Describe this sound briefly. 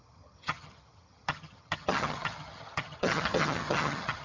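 A 100-shot fireworks cake firing.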